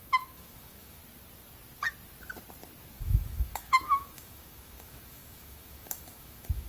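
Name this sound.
cockatiel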